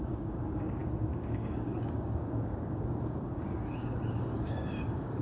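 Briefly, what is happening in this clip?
Steady low outdoor rumble of open-air ambience.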